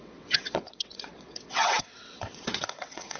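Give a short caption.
Plastic shrink wrap being torn and crinkled off a trading-card hobby box.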